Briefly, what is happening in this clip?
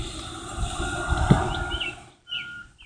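A dog feeding from a bowl.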